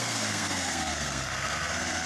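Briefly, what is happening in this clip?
Short-wheelbase Land Rover Defender engine working under load as it drives through deep mud, the revs rising and falling, with a higher whine that rises and falls with it.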